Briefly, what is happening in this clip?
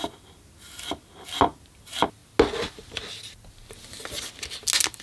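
A flat tool spreading thick white paint across a wooden board: a run of light ticks and scrapes.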